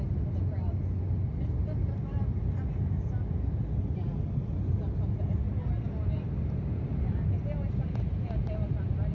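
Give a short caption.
Jet airliner cabin noise as the plane rolls along the runway for takeoff.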